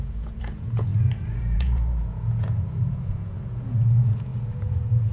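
A steady low rumble with scattered light clicks and taps.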